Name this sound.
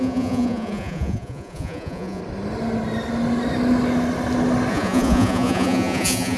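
truck engine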